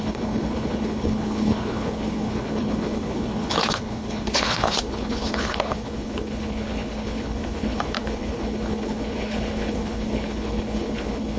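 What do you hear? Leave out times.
Steady low hum, like a running appliance.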